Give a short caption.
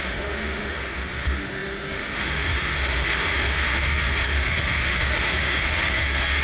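Snowmobile engine running under way, its pitch rising and falling as the throttle changes.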